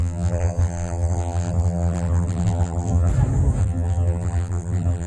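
A steady high-pitched chorus of night insects, with soft footsteps on the paved path about twice a second and a low rumble beneath.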